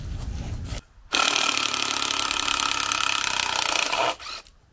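Cordless drill running into wood for about three seconds, a steady loud motor whine that stops suddenly, after about a second of low rumble.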